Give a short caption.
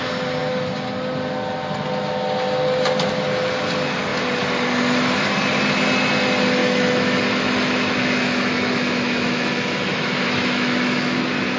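Large diesel engines of a self-propelled forage harvester and a tractor working in a field: a continuous heavy drone whose pitch drifts slowly up and down.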